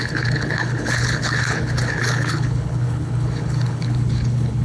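Plastic bubble-wrap packing crinkling and rustling as it is handled and opened, with small crackles, dying down about two and a half seconds in. A steady low hum runs underneath.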